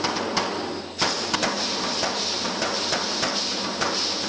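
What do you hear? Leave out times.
Matachines dance percussion: hand rattles shaking and dancers' stamping steps make a dense, rhythmic clatter.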